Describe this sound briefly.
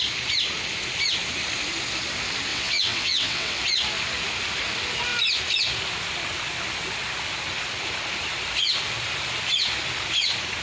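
Birds chirping in an aviary.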